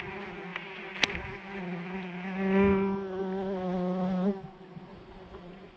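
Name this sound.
insect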